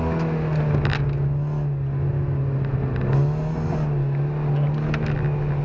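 Car engine running hard, heard from inside the cabin, its pitch held nearly steady with small rises and dips. A brief hiss about three and a half seconds in.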